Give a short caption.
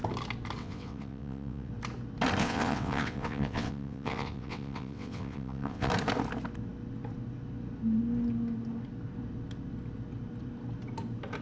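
Plastic bags of spinach and fruit rustling and being handled, with chunks dropping into a plastic blender cup, in about six short bursts separated by pauses. A steady low hum sits underneath throughout.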